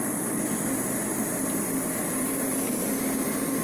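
Steady drone of a large ship's machinery and ventilation: a low hum under an even, high hiss, with no distinct events.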